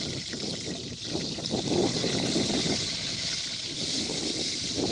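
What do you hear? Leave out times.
Small lambari fish sizzling in shallow hot oil in an aluminium pan over a wood fire, as more pieces are laid in. A steady hiss, with uneven lower noise coming and going.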